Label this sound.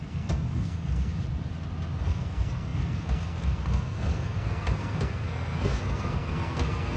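beet harvester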